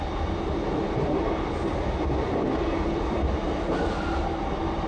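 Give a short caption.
In-car running noise of a JR East E233-7000 series motor car with Mitsubishi IGBT-VVVF traction equipment at speed. A steady low rumble of the wheels on the rails carries a faint hum.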